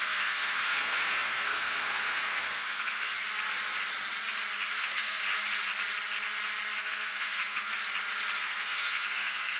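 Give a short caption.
DJI F550 hexacopter's six electric motors and propellers buzzing steadily in flight, heard from the camera on the airframe, with small shifts in pitch as the motor speeds change.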